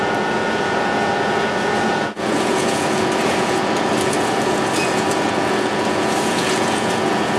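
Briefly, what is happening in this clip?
Whole squid in ginger miso marinade sizzling as it fries in a pan, over a steady mechanical hum with a few held tones.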